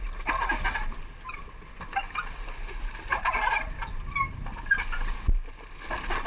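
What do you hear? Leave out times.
Water sloshing and slapping against a moored jet ski's hull and the dock edge, in irregular surges over a low rumble.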